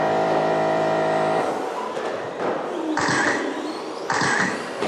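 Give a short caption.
RC stadium trucks racing on an indoor track: several short bursts of noise as trucks pass and land.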